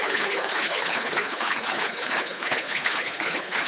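Football crowd in the stands applauding: many hands clapping steadily.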